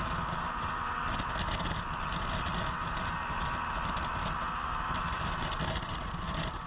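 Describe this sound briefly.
Strong wind buffeting the microphone on a moving inflatable boat, with the boat's motor running beneath it as a steady rush.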